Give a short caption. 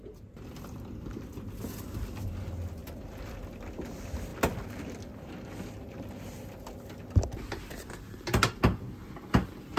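Soft rustling and handling noise.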